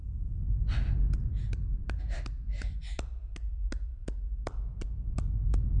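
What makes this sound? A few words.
clapping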